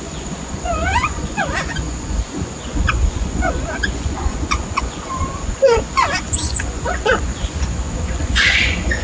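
Infant long-tailed macaque crying in short, high, squeaky whimpers that rise and fall, scattered through the first seven or so seconds, as it begs to nurse. A short breathy noise follows near the end.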